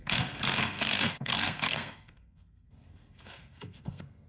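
A pole saw gear head twisted and slid off the end of its shaft tube, the clamp scraping on the metal tube in four short rasps, then a few fainter scrapes near the end.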